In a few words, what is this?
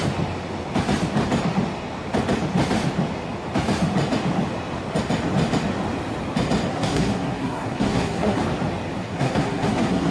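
freight train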